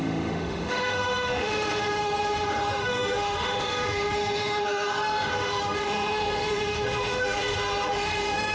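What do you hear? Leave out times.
Many vehicle horns held down together, a steady chord of overlapping tones over crowd noise.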